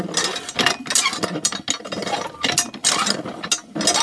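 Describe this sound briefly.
Miniature DIY hand pump worked by its lever, its mechanism giving a dense, continuous run of rapid clicks.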